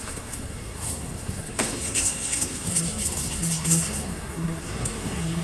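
A spatula stirring and scraping oil around an iron kadai: a few clicks, then a scratchy crackle from about one and a half seconds in, over a low steady hum.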